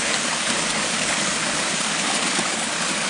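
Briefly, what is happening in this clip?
Small waterfall and shallow stream, water running steadily over rock ledges.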